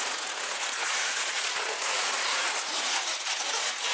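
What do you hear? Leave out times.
Inflated latex twisting balloons (260 and 160 sizes) rubbing and squeaking against each other as a twisted piece is pushed and locked between two twisted sections.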